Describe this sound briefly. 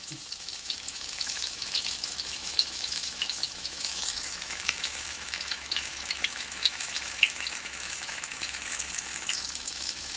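Fish steaks sizzling and crackling in hot oil in a metal wok, with a spatula moving the pieces.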